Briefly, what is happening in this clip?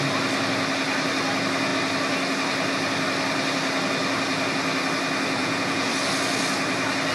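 Steady drone of an idling vehicle engine with a constant low hum.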